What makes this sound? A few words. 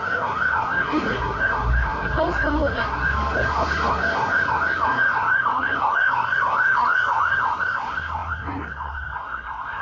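siren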